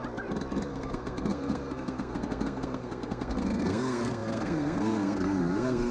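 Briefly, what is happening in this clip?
Dirt bike engine revving: its pitch swings up and down.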